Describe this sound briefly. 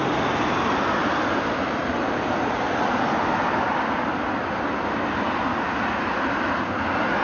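Twin jet engines of a British Airways Airbus A320-family airliner at climb power just after takeoff.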